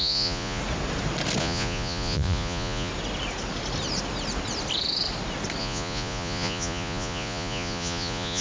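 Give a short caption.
Short high-pitched chirps and calls over quiet bush background.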